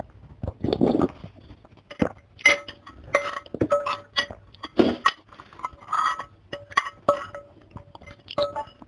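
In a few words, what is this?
eating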